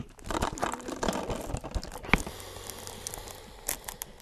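Plastic wrapping on a Blu-ray case crinkling and tearing as it is picked at and opened, with scattered small clicks and one sharper click about two and a half seconds in.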